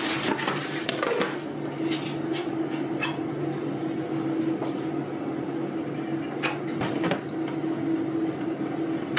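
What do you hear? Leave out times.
Kitchen work sounds: a steady low hum with a noisy haze, and scattered clicks and knocks of utensils and plastic containers being handled.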